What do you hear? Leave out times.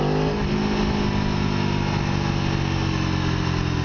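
Aprilia Tuono V4 1100 RR's V4 engine running under way, its note rising and falling with the throttle.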